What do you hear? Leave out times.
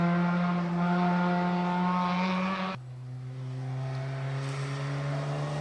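Classic rally car engines running on a stage.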